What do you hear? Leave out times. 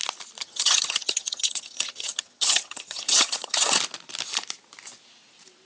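Plastic trading-card pack wrapper being torn and crumpled by hand, crinkling in three long spells with short breaks between them.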